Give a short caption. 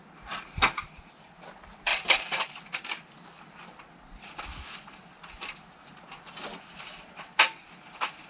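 Irregular clicks, clatters and knocks of camp cooking gear being handled and set up on a folding table, mixed with footsteps on gravel.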